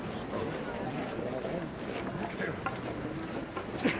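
A crowd of many people talking at once: steady, indistinct chatter with no one voice standing out.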